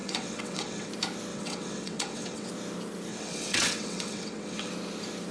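Light metallic ticks and clicks of a screwdriver backing a small screw out of a Carter BBD carburetor's air horn, with one louder clack a little under three and a half seconds in as the screwdriver is set down.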